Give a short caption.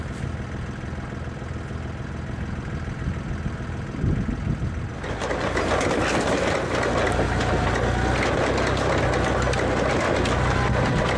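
Jinma compact diesel tractor engine running steadily.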